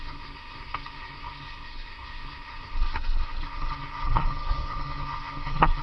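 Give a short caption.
Mountain bike riding down a snowy forest trail: a steady rumble of tyres and wind, with scattered clicks and knocks as the bike rattles over bumps.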